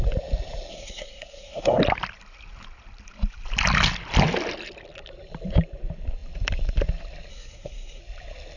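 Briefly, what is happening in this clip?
Lake water heard from a camera held under water: a muffled gurgling and sloshing, broken by several loud splashing rushes.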